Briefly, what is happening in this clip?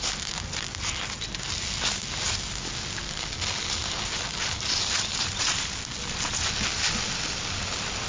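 Charcoal fire crackling under a whole duck roasting on a spit.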